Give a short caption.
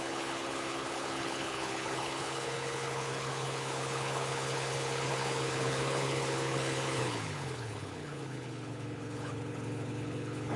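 Wood-Mizer LX150 band sawmill's engine running at high revs.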